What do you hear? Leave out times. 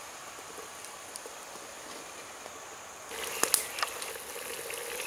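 A crackling wood fire under a clay pot of jackfruit seeds simmering in water: a steady hiss with scattered small pops and clicks.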